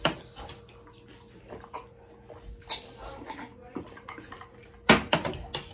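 Spicy pork thukpa noodle soup being slurped and chewed close to the microphone: short, wet mouth smacks and slurps, with a louder burst near the end.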